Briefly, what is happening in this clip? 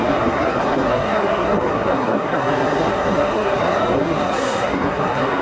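A Great Western High Speed Train (InterCity 125) moving past along a platform.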